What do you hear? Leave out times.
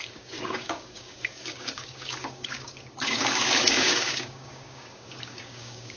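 Soapy sponges being squeezed by hand: wet squelching and small crackles of suds, with four longer gushes of soapy water running out.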